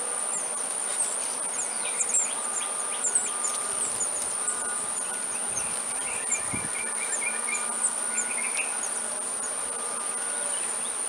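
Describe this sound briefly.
Insects singing in a steady, high-pitched drone.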